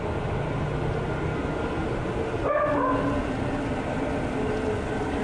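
Steady background hiss and hum of a night-time outdoor phone recording, with one short, falling pitched cry about two and a half seconds in.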